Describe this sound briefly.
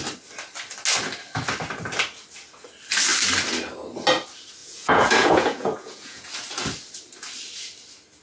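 Kitchen handling sounds: irregular knocks and clatters of dishes and containers on a counter.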